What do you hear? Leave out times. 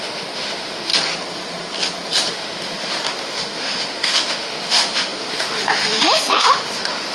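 Clear plastic packaging crinkling and a cardboard package insert being handled and pulled apart: an irregular run of sharp crackles and rustles.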